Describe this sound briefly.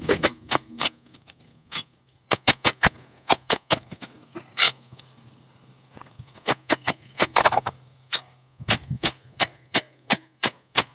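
A long series of sharp clicks and taps.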